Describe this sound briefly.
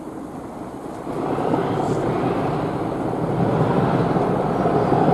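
A passing vehicle's noisy rumble.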